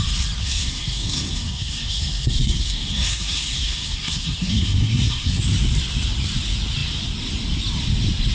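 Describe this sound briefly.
Rustling and handling noise from logs and leaf litter being moved in a search for newts.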